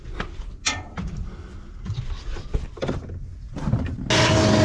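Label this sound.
shop vacuum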